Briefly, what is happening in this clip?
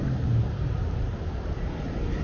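Road traffic on a busy city street: a steady low rumble of passing vehicles.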